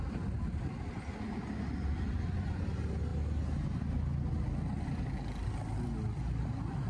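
Car engine and road noise heard from inside the cabin: a steady low rumble.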